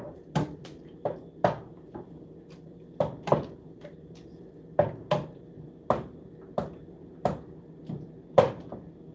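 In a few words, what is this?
wooden spoon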